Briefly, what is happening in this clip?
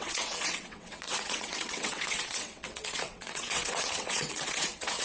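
Clear plastic packaging of ready-made pastel dough crinkling irregularly as it is handled and opened.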